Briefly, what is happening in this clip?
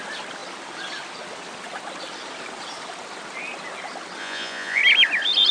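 Birdsong over a steady background hiss.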